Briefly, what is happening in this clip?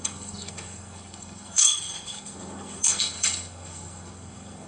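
Chain-link gate latch and frame clinking as the gate is worked: two light metallic clicks.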